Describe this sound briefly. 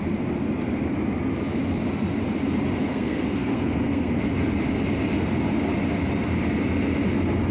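Diesel-hauled freight train rolling slowly through a rail yard: a steady rumble of wheels and cars.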